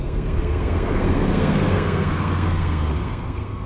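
A 2015 Gillig Advantage transit bus drives past close by and away. Its engine and tyre noise swell to a peak about one and a half seconds in, then fade as it pulls off down the street.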